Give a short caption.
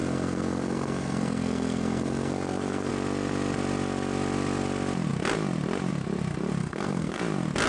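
Freshly rebuilt Suzuki RM-Z450 four-stroke single-cylinder engine running through an FMF PowerCore 4 muffler. It idles steadily.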